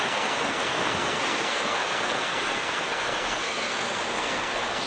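Ocean surf breaking and washing around the rocks of a stone jetty: a loud, steady rushing of water.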